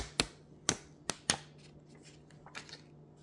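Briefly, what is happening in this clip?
Cardboard phone box and its inner tray being handled as the phone is taken out.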